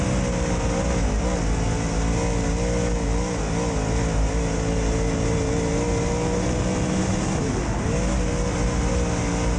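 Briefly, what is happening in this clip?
A dirt late model race car's V8 engine running hard at racing speed, heard from inside the cockpit. Its note holds steady.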